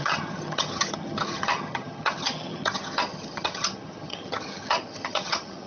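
Irregular sharp clicks and clacks of a Ford F-250 automatic locking hub's mechanism, worked by hand to test its locking action. The hub is freshly cleaned and not yet lubricated. The clicks come about a dozen and a half times at uneven intervals and die out near the end.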